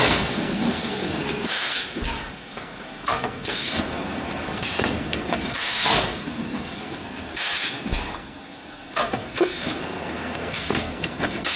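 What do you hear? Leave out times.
Six-cavity automatic PET bottle stretch blow molding machine running.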